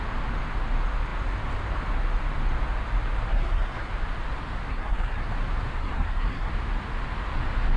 cologne, im sionstal, under bridge
soundmap nrw: social ambiences/ listen to the people in & outdoor topographic field recordings